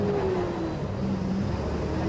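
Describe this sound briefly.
Mercedes-Benz O500M city bus diesel engine pulling away and accelerating through the gears. Its whine climbs in pitch and drops back at each gear change, three pulls in a row, growing louder.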